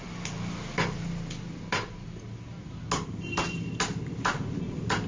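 Heavy butcher's cleavers chopping goat meat and bone on a wooden stump block: about ten sharp chops at an uneven pace, with a short pause before they come faster, over a low steady hum.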